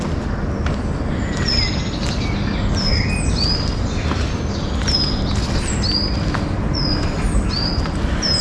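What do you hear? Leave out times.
Several woodland birds singing, a steady run of short high chirps repeating throughout, over a low steady rumble and soft footsteps on a dirt path.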